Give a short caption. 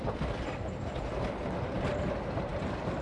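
Train of a Philadelphia Toboggan Company wooden roller coaster rolling along its track, with a steady rumble and clatter of wheels.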